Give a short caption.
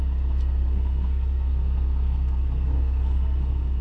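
Dump truck engine idling steadily, heard from inside the cab as a deep, even hum.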